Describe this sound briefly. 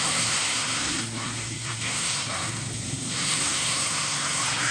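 Truck-mounted extraction cleaner working through an upholstery wand: a steady low hum under the rushing hiss of suction and spray. The hiss shifts with each stroke of the wand across the chair fabric.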